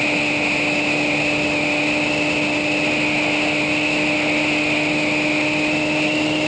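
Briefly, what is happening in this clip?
Motorcycle engine running steadily at road speed, with wind noise. Its pitch creeps up slightly.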